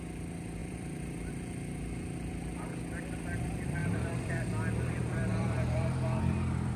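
A motor vehicle's engine running close by with a steady low drone, growing louder about halfway through and easing near the end.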